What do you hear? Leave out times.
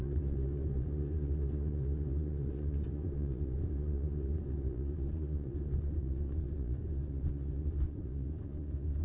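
Cabin sound of a jet airliner landing.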